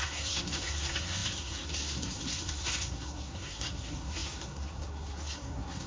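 Garden hose spraying a stream of water, splashing with an uneven hiss that surges now and then.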